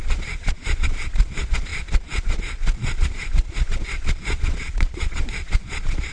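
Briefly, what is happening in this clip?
A runner's footfalls jolting a body-worn camera.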